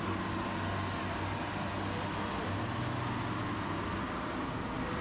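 Vehicle engine running steadily under load during an attempt to drive a Land Rover out of deep mud, under a dense, even rushing noise.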